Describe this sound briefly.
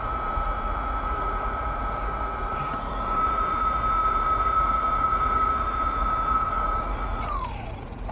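Small electric heat gun running with a steady whine while it shrinks heat-shrink tubing on wire leads.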